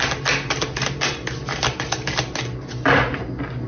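A tarot deck being shuffled by hand: a quick, irregular run of crisp card snaps and flicks, several a second, with one much louder knock about three seconds in.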